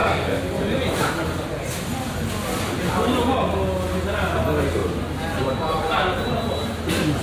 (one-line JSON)
{"title": "Rome, Marceto di Testacio - market at closing time", "date": "2014-09-01 12:17:00", "description": "walking around a market. most stalls already closed. just a few grocers offering their products.", "latitude": "41.88", "longitude": "12.47", "altitude": "18", "timezone": "Europe/Rome"}